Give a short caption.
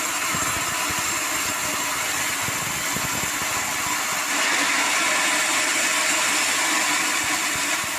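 Band sawmill running, its blade cutting lengthwise through a hard acacia log as a steady mechanical noise.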